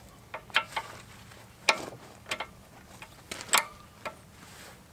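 Hydraulic quick-connect couplers being worked onto the ports of a compact tractor loader's grapple valve: a string of sharp metallic clicks and clacks at irregular intervals.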